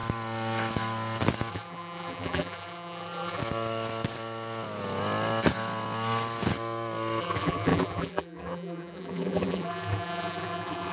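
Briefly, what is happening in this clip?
Backpack brush cutter engine running at high revs while its blade cuts grass, with many sharp ticks as the blade strikes stems and ground.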